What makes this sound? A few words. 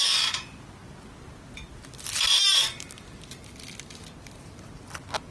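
squeal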